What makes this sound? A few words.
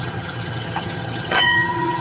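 rooster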